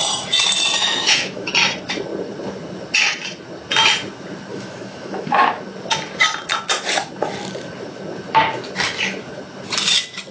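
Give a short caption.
Metal canning lids and screw bands clinking and scraping against small glass mason jars as they are put on the filled jars.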